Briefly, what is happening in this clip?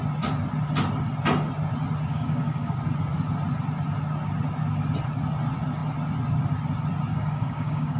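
Steady electrical machinery hum inside a tower crane cab.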